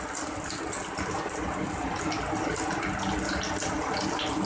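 Battered egg pakoras deep-frying in hot oil, the oil sizzling steadily with scattered small crackles and pops.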